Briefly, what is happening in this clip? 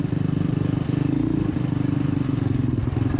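Predator 212cc Hemi single-cylinder engine of a Trailmaster MB200 mini bike running hard on a dirt trail, revving up and dropping back several times as the throttle is opened and closed. There are short rattles and knocks as the bike goes over rough ground.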